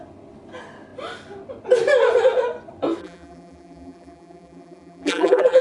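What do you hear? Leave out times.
Two women laughing in several separate bursts, chuckles and open laughter with short pauses between.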